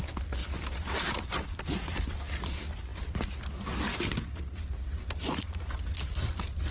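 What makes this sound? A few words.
footsteps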